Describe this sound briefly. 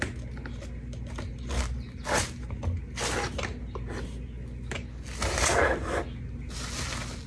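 Scattered clicks and light knocks of a roller skate's wheels and axle parts being handled as the wheels are changed.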